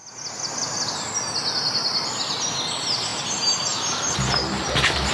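Outdoor ambience fading in: birds chirping and trilling over a steady background hiss. A little past three and a half seconds in, a low pulsing hum joins.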